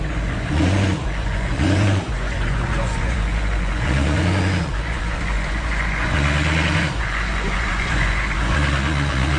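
Hummer H1's engine pulling at low speed along a flooded, muddy trail, its pitch stepping up and down several times as the throttle changes, with a constant wash of tyre and water noise.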